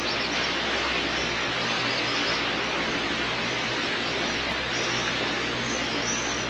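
Small birds chirping over and over in short, high calls above a steady rushing background noise.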